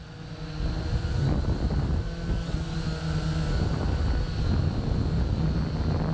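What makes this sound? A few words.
drone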